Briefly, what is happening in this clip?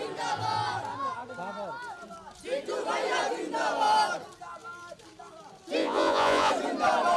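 A crowd of men shouting political slogans together in four loud bursts with short lulls between them.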